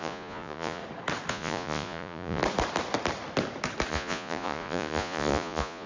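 Fireworks going off: a dense, irregular string of sharp bangs and crackles from aerial bursts, thickest in two clusters, about halfway through and again near the end.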